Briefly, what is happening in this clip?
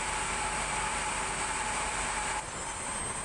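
Large vertical band saw mill running loudly with a steady high whine while a thick timber slab is fed through the blade.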